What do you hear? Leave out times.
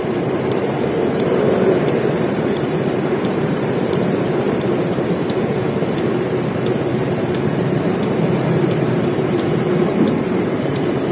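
A motor vehicle running steadily, with engine hum and road noise heard on board.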